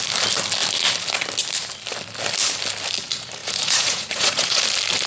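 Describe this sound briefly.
Plastic packaging crinkling and rustling in irregular bursts as a black plastic shipping mailer is torn open and clothes in clear plastic bags are pulled out.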